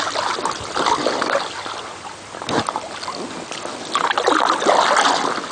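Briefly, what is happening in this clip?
Double-bladed paddle strokes pulling a canoe through calm river water: repeated splashing and dripping in uneven runs with short pauses between.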